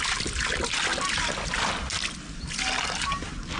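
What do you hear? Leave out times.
Water poured from a plastic jerrycan into a mound of dry cement and sand mix, splashing and trickling.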